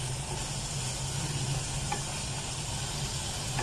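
Longganisa sausages sizzling steadily as they fry in their own rendered fat, no oil added. A spoon stirs them, with two faint clicks against the pot, about two seconds in and near the end.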